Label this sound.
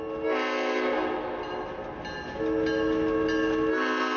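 train horn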